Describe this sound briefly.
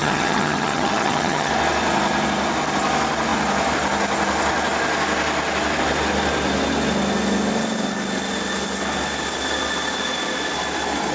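Diesel engines of a Class 158 diesel multiple unit running at the platform.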